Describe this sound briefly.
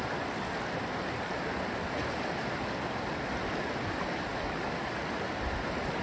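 Rushing water of a rain-swollen, fast-flowing mountain stream: a steady wash of noise.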